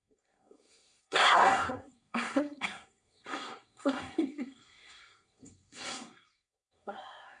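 A woman sneezing and coughing after sniffing red chilli powder. The loudest burst comes about a second in, followed by about five shorter ones.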